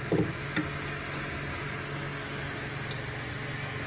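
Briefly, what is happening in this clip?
Homemade egg incubator running with a steady hum and hiss, broken by a few short knocks.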